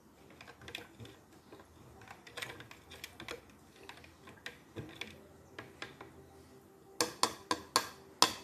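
A small plastic scoop clicking and scraping against the inside of a clear plastic jar of water, in scattered light taps, with a quick run of louder clicks near the end.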